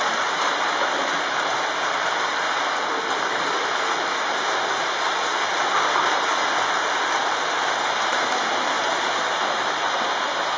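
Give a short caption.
HO-scale Trix GG1 model locomotive, running without a sound decoder, pulling a long train of freight cars: a steady rushing hiss of its motor and many small metal wheels rolling over the track.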